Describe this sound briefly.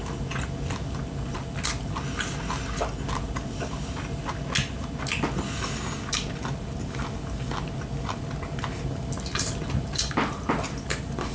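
Close-up eating sounds: chewing, with chopsticks clicking irregularly against plates and bowls, over a steady low hum.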